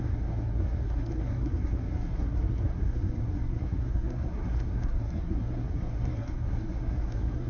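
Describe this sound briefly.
Motorhome on the move: a steady low engine and road drone that holds the same level and pitch throughout, with no gear changes or revving.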